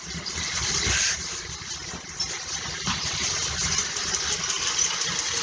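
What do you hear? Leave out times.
Toy train running on its track.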